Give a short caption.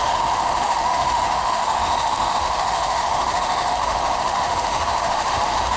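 Air-driven hydraulic foot pump running under a scissor-type battery lift.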